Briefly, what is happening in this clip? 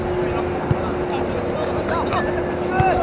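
Soccer players' distant shouts over a steady hum and a wind-like noise haze, with a few brief knocks.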